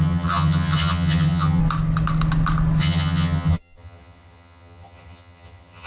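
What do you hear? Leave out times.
Ice-cold red corn kernels crunching loudly as they are bitten off the cob and chewed close to the microphone, many sharp crunches over a steady low hum.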